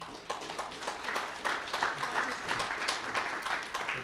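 Audience applauding, a dense patter of claps that dies away near the end.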